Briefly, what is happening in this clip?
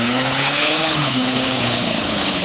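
Engine of a homemade all-wheel-drive low-pressure-tyre ATV revving up and down repeatedly as it is ridden through a wet field and mud puddles, with a few brief breaks in the sound.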